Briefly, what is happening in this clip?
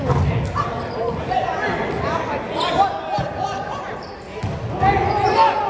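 Indoor volleyball rally in a large gym: players' voices calling and shouting over one another, with repeated sharp thumps of the ball being struck and hitting the floor.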